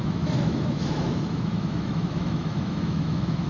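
A line of go-kart engines idling together as the karts wait in the pit lane, a steady low rumble.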